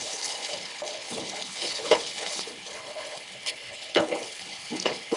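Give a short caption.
Vegetables sizzling in a frying pan while a silicone spatula stirs them.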